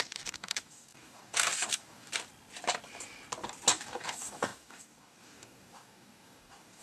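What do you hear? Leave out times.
Cardstock and patterned paper being handled and laid onto a plastic paper trimmer.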